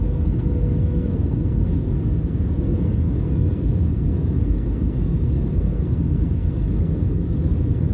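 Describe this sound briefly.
Airliner cabin noise on final approach: a loud, steady rumble of engines and airflow with a constant hum.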